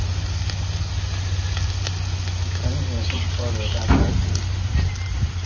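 Cheese-topped tortillas and shredded birria beef sizzling steadily in fat on a flat-top griddle, with light crackling.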